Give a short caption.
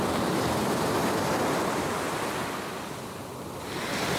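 Ocean surf washing onto a beach in two swells.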